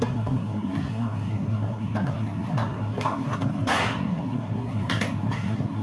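Steady low drone of commercial kitchen machinery, with scattered knocks and clatter of utensils and trays and a brief rushing noise about three and a half seconds in.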